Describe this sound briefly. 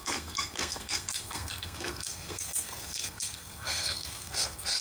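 Close-miked eating: wooden chopsticks click and scrape against a ceramic plate many times at an uneven pace, along with short mouth sounds of food being taken off the plate.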